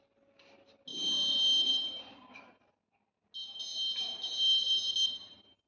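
Piezo buzzer on a home-made ultrasonic blind stick sounding two high-pitched, steady beeps, the first about a second in and lasting about a second and a half, the second about two seconds long. It is the obstacle alert, set off as the stick's ultrasonic sensor nears an object in its path.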